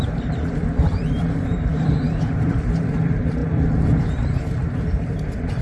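Wind rumbling on the microphone, with a steady low drone of a distant motor running under it for a few seconds. Faint short rising chirps from birds come through now and then.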